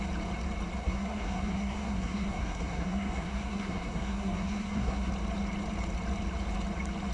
nearby Milloja
Fresh ground water enters the oil shale mine and becomes polluted. Every year 25000m3 gets pumped out here, flowing into Milloja sediment lake nearby. Recorded with contact microphones from a pipe sticking out of the ground under the actual water pipes.